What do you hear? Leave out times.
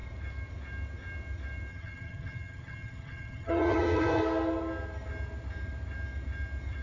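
CSX diesel locomotive hauling a coal train approaching: its low engine rumble grows steadily louder.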